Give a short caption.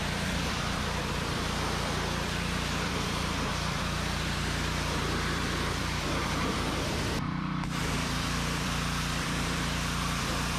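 Gas pressure washer running steadily: the Honda GX200 single-cylinder engine drones under the hiss of the water jet spraying a tractor tyre and wheel rim.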